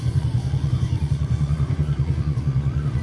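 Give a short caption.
Side-by-side UTV engine running as the machine crawls up a steep rock chute, with a fast, pulsing low engine note.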